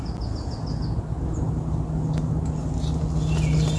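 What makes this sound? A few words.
bird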